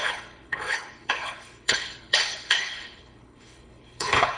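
Metal spoon scraping chopped spinach leaves off a wooden cutting board into a bowl: about six short scrapes in quick succession, then one more short scrape near the end.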